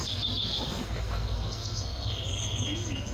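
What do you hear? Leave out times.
Birds chirping and calling in the trees.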